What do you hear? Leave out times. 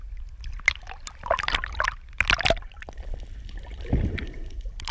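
Water sloshing, gurgling and splashing around a camera at the sea surface, with irregular sharp knocks and splashes over a low rumble.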